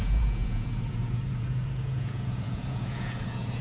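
A vehicle driving slowly, with a steady low engine hum and road rumble.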